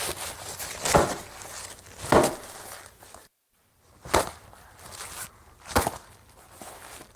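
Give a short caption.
Leather tobacco pouch being handled.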